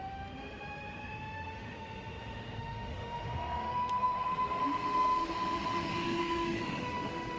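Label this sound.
electric train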